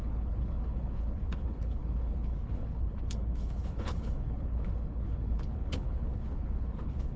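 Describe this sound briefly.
DAF XF 480 truck running steadily at highway speed: a continuous low engine drone with tyre and road noise.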